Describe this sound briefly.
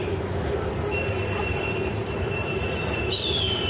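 Steady background rumble of passing traffic with high-pitched metallic squeals.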